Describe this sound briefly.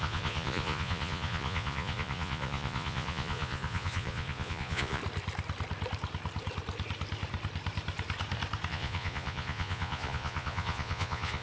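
An engine running steadily with a fast, even beat.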